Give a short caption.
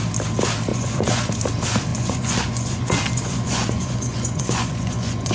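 Gloved hands tossing and squeezing sliced apple, vegetables and salted kelp with seasoning in a stainless steel bowl: irregular wet rustling with frequent light clicks against the bowl, over a steady low hum.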